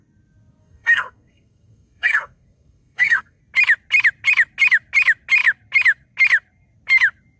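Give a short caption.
Grey francolin (teetar) calling.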